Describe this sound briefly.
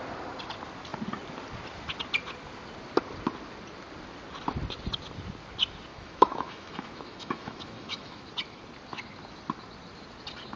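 Tennis balls being struck by rackets and bouncing on a hard court: short, sharp pops at uneven intervals.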